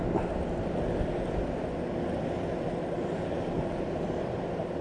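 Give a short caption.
A steady low motor drone.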